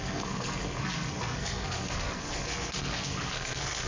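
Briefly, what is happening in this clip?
Cocker spaniel chewing and mouthing a stuffed plush toy.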